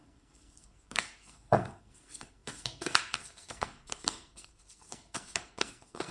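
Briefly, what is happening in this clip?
A deck of tarot cards shuffled by hand: a run of quick, irregular papery swishes and taps.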